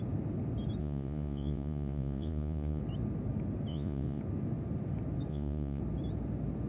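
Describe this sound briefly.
Hydraulic pump building pressure in a bolt tensioner.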